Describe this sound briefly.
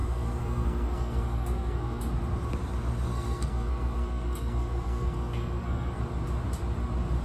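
Electric commuter train rumbling and humming inside the driver's cab as it pulls slowly away from a station platform.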